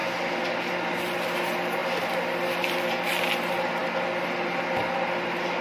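Steady mechanical hum of a running kitchen machine, holding several even tones, with a few faint light clicks about two and a half seconds in.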